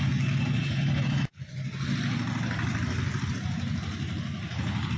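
A motor engine running steadily, a low hum that cuts out for an instant a little under one and a half seconds in.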